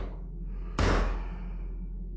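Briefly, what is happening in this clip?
Hands thrusting down hard on a bare back lying on a massage table during a bone-setting session.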